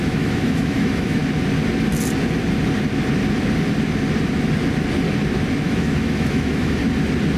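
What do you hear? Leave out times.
Steady cabin noise inside a Boeing 787-8 airliner taxiing after landing: a low, even rumble from the engines at taxi power and the rolling aircraft, with a thin steady hum running through it.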